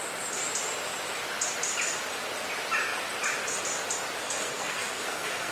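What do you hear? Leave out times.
Outdoor ambience: a steady hiss with birds chirping. Short, very high chirps come in quick clusters throughout.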